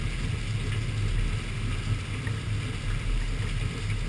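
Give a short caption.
Steady rain, with many small drops ticking close by over a low, steady rumble.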